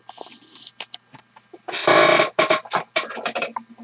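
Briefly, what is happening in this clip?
Trading card being handled and slid into a soft plastic penny sleeve and a rigid plastic top loader: small clicks and short plastic rustles and scrapes.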